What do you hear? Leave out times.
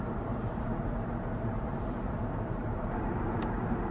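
Steady airliner cabin noise at cruise inside an Airbus A350-1000: a constant rush of air over a deep engine rumble.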